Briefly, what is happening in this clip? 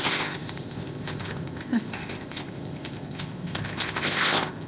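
Thin plastic shopping bag crinkling and rustling in several bursts as a tabby kitten noses and pushes its way into it.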